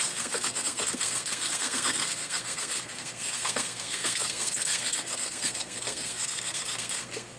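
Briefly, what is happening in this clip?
Paper tissue rubbed and scrubbed over a printed circuit board in scratchy stretches with short breaks, cleaning the board after soldering.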